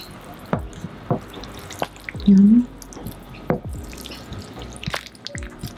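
Wooden spoon stirring a slow cooker of chicken and vegetables in broth: liquid sloshing and dripping, with the spoon knocking against the ceramic pot several times.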